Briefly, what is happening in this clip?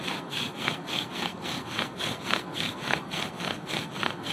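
Bow drill in use.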